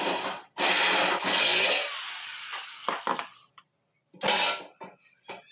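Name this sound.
electric drill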